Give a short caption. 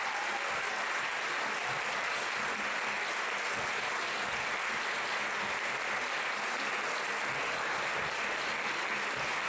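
Audience applauding steadily: dense, continuous clapping that starts just before and holds at an even level throughout.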